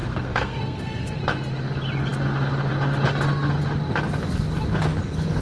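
Mountain coaster sled running down its tubular steel rail track: a steady rolling rumble and hum from the wheels on the rails, with sharp clicks roughly every second.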